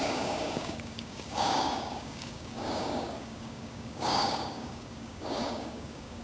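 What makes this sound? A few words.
breathing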